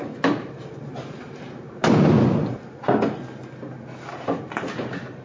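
Several sharp metal clunks, the loudest a clatter about one and a half seconds in: the Land Rover Series 3's bulkhead ventilation flaps under the windscreen being swung open.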